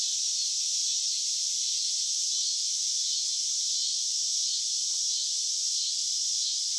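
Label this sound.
hog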